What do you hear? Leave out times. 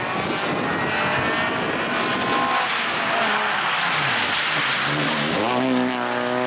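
A Peugeot 206 rally car driven hard on a wet stage, its engine revs climbing and dropping again and again through gear changes and lifts.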